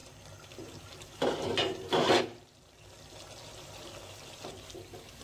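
Thick tomato-and-onion masala bubbling softly in a pan on low heat while it is stirred and mashed with a wooden spoon, frying down. A louder stir or scrape of the spoon comes about one and a half seconds in.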